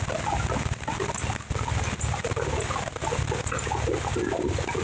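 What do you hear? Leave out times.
Steady rain falling on vegetation.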